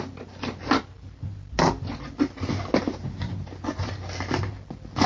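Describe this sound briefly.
Small cardboard box being opened by hand and its contents slid out: scattered crackling and rustling, with several short, louder crackles.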